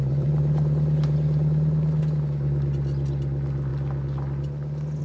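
Pickup truck with a slide-in camper driving off, its engine running with a steady low hum that grows a little then slowly fades as it pulls away.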